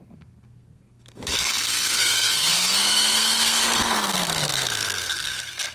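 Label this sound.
power drill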